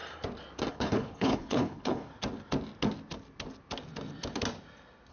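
A gloved hand patting raw, rub-coated chicken pieces on a wire rack, pressing the dry rub into the skin: a quick run of soft slaps and thuds, about three or four a second. They start about half a second in and stop about four and a half seconds in.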